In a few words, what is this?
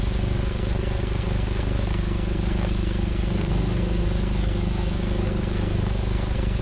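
soundtrack hum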